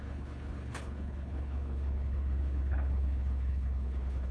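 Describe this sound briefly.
Twin-tub washing machine's electric motor running with a steady low hum.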